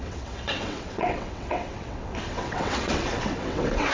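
A few light metallic clicks and knocks about half a second apart, then a louder clank near the end, as a bare BMW M52B28 engine block is turned over on its engine stand.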